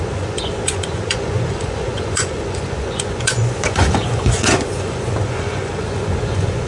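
Scattered small clicks and taps of a craft knife and a pointed tool against paper and the tabletop while picking at the hard-to-lift liner of red double-sided tape, with a sharper knock about four and a half seconds in.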